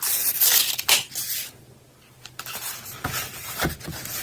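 Stiff kraft-cardboard packaging being handled and opened: a loud papery rasp, a sharp snap about a second in, then softer rustling and scraping of the card flaps being unfolded.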